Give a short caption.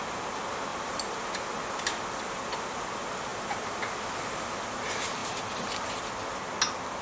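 Steel spanners and an Allen key clinking against each other and against the brake caliper as a tight 7mm hex caliper bolt is worked loose.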